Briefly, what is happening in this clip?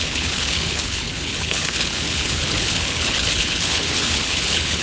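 Rain falling insanely hard on a car windshield.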